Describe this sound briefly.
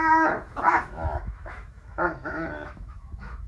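Dog moaning and grumbling in short bursts.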